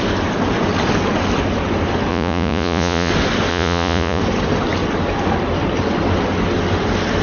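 Seawater lapping and washing against the harbour's rocky edge in a steady rush, with a faint low hum beneath it.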